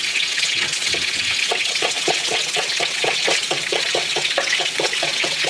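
Kitchen knife chopping green leaves on a wooden cutting board: from about one and a half seconds in, a quick even run of taps, about five a second, over a steady hiss.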